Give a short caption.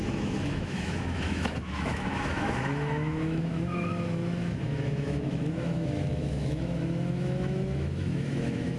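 Race car's engine heard from inside its stripped-out cabin, revving up and down over and over as the throttle is opened and lifted around the track.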